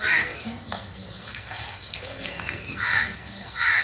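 Three short animal calls: one just after the start and two close together near the end, with faint bird chirps in between.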